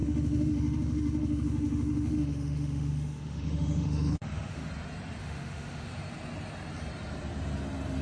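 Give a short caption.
Heavy diesel truck engine running with a steady low drone. After a cut it gives way to a rushing noise that builds in loudness.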